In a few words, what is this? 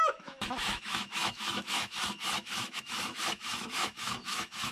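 rooster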